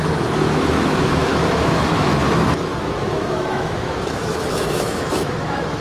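Steady street traffic noise coming in through an open shopfront, easing off about two and a half seconds in, with soup slurped from a spoon around four and a half seconds in.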